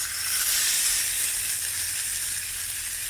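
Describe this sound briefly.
Fresh cod fillets sizzling in hot olive oil in a non-stick frying pan.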